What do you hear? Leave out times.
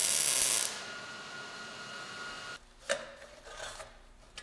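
MIG welder tacking sheet metal.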